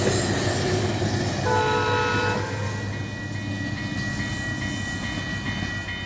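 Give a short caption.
Diesel locomotive air horn sounding three blasts as a train passes.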